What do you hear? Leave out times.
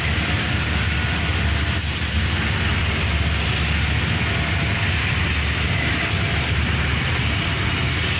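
Long train of open-top coal wagons rolling past on the rails: a steady low rumble of wheels on track.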